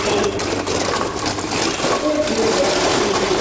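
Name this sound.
voices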